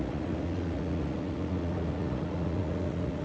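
Harbour boats' diesel engines running steadily: a low, even drone with a constant hum and no change in pitch.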